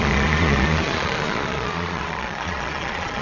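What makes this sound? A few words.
truck engine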